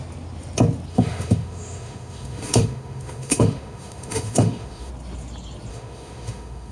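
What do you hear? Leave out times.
Irregular sharp knocks and thuds of boots stamping and shifting on a car tyre, forcing its bead down over the wheel rim.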